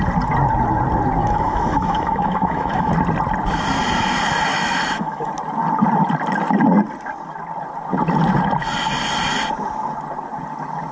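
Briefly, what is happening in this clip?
Underwater sound of scuba diving heard through a camera housing: muffled water noise under a steady hum.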